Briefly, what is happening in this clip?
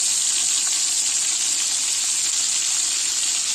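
Onions frying in oil in a large aluminium pot over a wood fire: a steady sizzle throughout.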